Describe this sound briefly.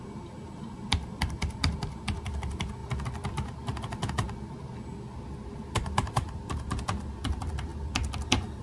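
EPSON Direct Endeavor NY40S laptop keyboard keys being pressed one at a time along the function-key row, giving sharp key clicks in quick runs with pauses between them.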